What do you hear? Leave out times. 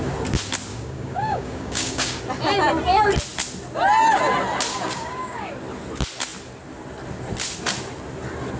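Fire whip, its tip burning, cracking repeatedly.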